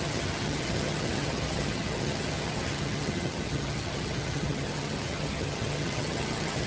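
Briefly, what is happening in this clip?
Small waterfall pouring through a stone weir into a pool: a steady, even rush of falling water.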